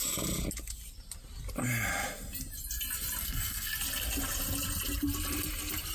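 Water pouring steadily from a large plastic bottle into a jug, starting about two and a half seconds in after a couple of brief sounds.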